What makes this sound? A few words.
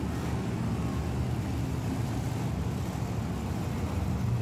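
monster truck engine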